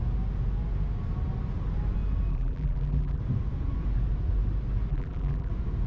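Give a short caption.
Door-closing warning of a monorail train.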